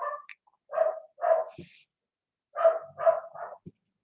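A dog barking in short single barks: three spread over the first second and a half, then a quicker run of three near the end.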